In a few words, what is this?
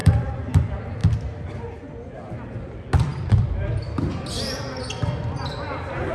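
volleyball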